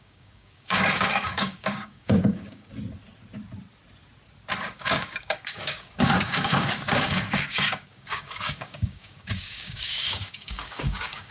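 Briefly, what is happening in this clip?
Plastic action figures being handled and stood up.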